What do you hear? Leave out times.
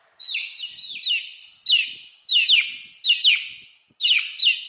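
A kitten meows.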